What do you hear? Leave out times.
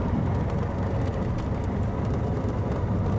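Cessna 172's propeller engine running at low power as the plane rolls down the runway after landing, heard inside the cockpit as a steady low drone.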